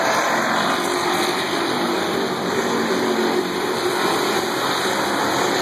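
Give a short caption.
A pack of dirt-track race cars running hard around the track, a steady engine noise.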